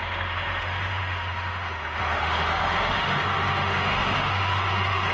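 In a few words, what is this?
tractor engine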